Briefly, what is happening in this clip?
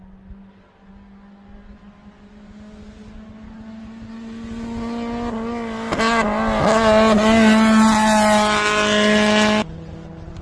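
Race car engine approaching at full throttle, growing louder and higher in pitch, with the note wavering as it climbs.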